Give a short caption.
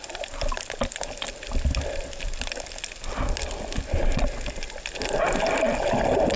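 Muffled underwater water noise heard through an action camera's waterproof housing: irregular sloshing and low rumbling as the snorkeler moves.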